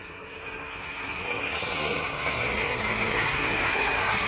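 Jet airliner's engines on landing approach, getting louder as the aircraft passes close. A high whine and a lower tone drift slowly down in pitch over the steady rush of jet noise.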